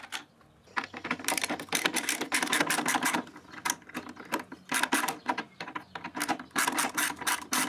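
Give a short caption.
Hand ratchet with a Torx T25 bit clicking as screws are backed out of motorcycle fairing panels. It comes in several runs of rapid clicks, with short pauses between them.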